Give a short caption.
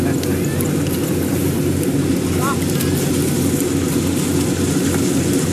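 Kubota DC70 Pro combine harvester running steadily under load while driving and cutting rice: its diesel engine and threshing machinery make a loud, even, unbroken drone.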